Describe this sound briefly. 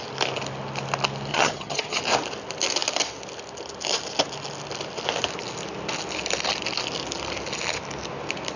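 Packing material being pulled from a plant shipping box and handled: a thin lattice packing crate and paper, giving an irregular run of crackles and sharp clicks.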